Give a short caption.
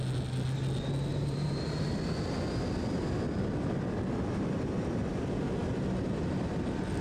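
Kawasaki GPZ900R inline-four engine running under way through a run of bends, its note falling and rising with the throttle.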